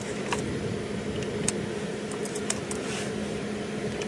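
Cartridges being loaded into the swung-out cylinder of a Taurus M85 .38 Special snub-nose revolver: scattered light metallic clicks as rounds are pulled from a plastic tray and pushed into the chambers, over a steady low hum.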